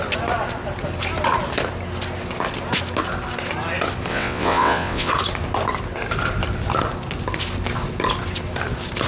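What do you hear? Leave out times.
Pickleball paddles striking a hard plastic ball in doubles rallies: a long run of sharp pops at irregular spacing, with voices murmuring behind.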